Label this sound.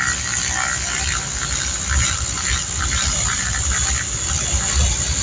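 ratchet wrench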